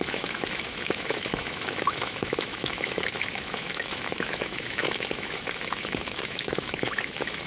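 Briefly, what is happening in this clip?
Steady rain: an even hiss with many distinct drops ticking irregularly.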